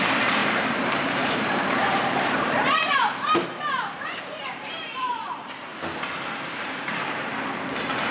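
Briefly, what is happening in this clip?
Ice hockey rink game noise: indistinct voices of spectators and players carrying through the arena, with skates scraping and sticks and puck clacking on the ice.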